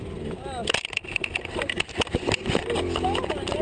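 A string of sharp, irregular knocks and clatters starting about a second in, from a fallen dirt bike being handled. Short bits of a voice or grunting are mixed in.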